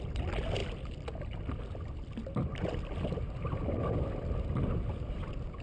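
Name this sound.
kayak paddle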